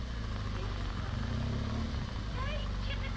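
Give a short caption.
BMW R1200GS flat-twin engine running as the motorcycle is ridden through town streets, its pitch shifting several times with the throttle.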